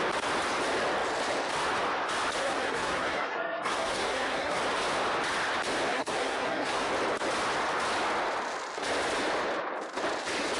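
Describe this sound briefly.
Fireworks and firecrackers going off all around in a dense, loud, almost unbroken crackle of rapid overlapping bangs, like machine-gun fire.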